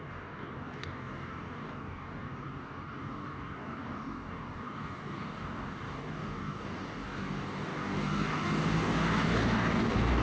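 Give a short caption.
Renault Master emergency vans driving slowly past.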